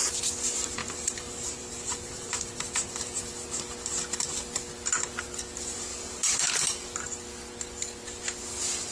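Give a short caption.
Small metal parts of a Rochester Quadrajet carburetor clicking and tapping as they are handled during teardown.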